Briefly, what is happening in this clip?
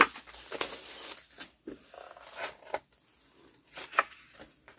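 Clear plastic packaging crinkling and paper sheets rustling as a stack of scrapbook papers is slid out of its plastic sleeve and leafed through by hand. The rustles are irregular.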